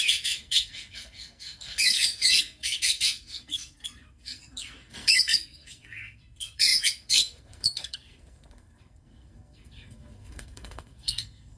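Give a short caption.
A flock of lovebirds chattering.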